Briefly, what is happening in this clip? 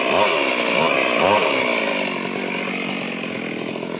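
Chainsaw engine revving and easing off as it cuts, its pitch swinging up and down.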